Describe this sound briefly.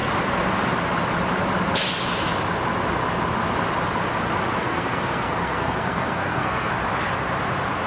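Vintage transit bus's diesel engine running steadily as the bus moves slowly.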